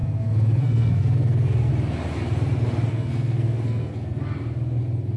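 Low, steady engine rumble of a motor vehicle running nearby, loudest from about half a second to two seconds in, then easing a little.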